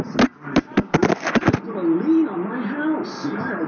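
A quickening series of sharp knocks and clicks as the phone recording it is knocked about while being sent down over a banister on a pulley. For the last two seconds a person's voice carries on in the background.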